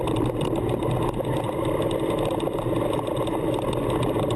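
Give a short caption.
Suzuki adventure motorcycle engine running steadily while riding a leaf-covered gravel road, heard from the bike-mounted camera.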